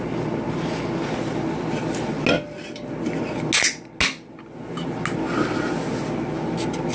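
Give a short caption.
Steady hum of a fish tank, with eating and plate-handling noises over it.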